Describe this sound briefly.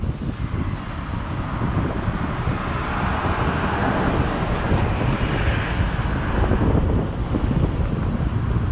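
Wind buffeting a GoPro's microphone on a city street, with road traffic going by.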